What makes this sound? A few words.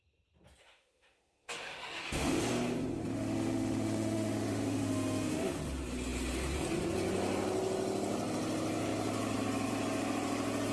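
car engine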